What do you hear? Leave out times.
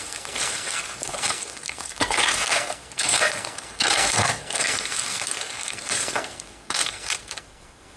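Dry, woody garden cuttings rustling and crackling as they are forked out and chopped, with many sharp snaps and clicks.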